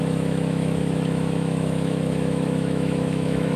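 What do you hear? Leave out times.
An engine running steadily at a constant speed, its pitch unchanging throughout.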